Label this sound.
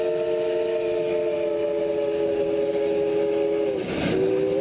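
steam whistle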